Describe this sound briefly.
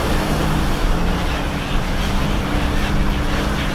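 A motor engine running.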